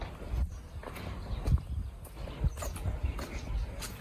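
Footsteps of a person walking on open ground, irregular knocks about twice a second over a low rumble.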